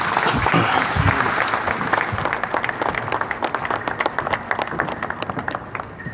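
Applause from a seated audience: dense clapping at first, thinning about halfway through to scattered single claps that die away near the end.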